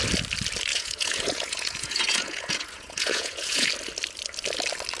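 Water pouring from a pump's outlet pipe and splashing unevenly over a hand being washed under the stream.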